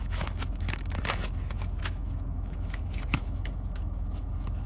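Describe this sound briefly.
Crinkly foil booster-pack wrapper and trading cards being handled.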